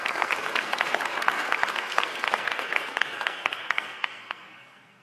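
Audience applauding, many hands clapping together; the clapping thins out and dies away over the last second and a half.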